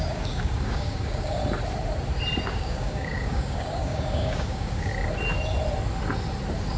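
Frogs calling outdoors: short chirping calls repeating every second or so over a steady low background rumble.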